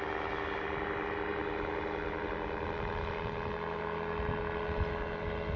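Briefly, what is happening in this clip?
Ultralight gyrocopter's engine and pusher propeller droning steadily in flight overhead, slowly growing louder.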